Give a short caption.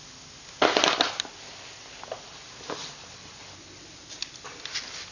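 Scattered rustles and light knocks from movement at the cat's perch by the window.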